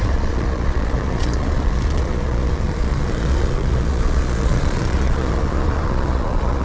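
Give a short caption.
Steady road and traffic noise of a bicycle ride, heard through a GoPro action camera's microphone as a constant rumble heaviest in the low end.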